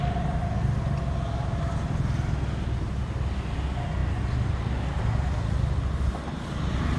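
Steady low engine rumble of roadside traffic, dipping briefly near the end.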